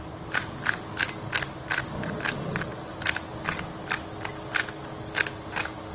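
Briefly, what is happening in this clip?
A 3x3 Rubik's cube being turned by hand, its left face twisted over and over.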